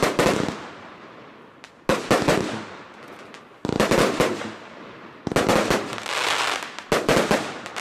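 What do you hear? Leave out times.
SRPyro Gold Edition 35-shot, 25 mm fan cake firing.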